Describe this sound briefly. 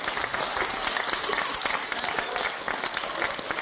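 Audience applauding: dense, steady clapping from many hands that keeps up without a break.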